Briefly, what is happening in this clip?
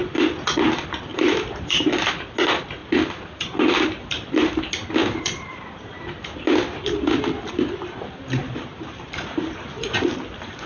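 Cooked crab shell cracking and crunching as the crab is eaten.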